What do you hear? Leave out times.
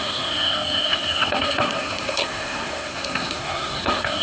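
Fireworks going off at a distance: irregular sharp bangs and cracks.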